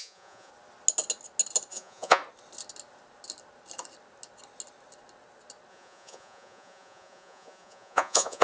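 Sharp metal clicks and clinks of a small SMA torque wrench being worked on a connector and a steel bench vise. There are a few separate clicks, the loudest about two and a half seconds in, and a quick cluster of them near the end.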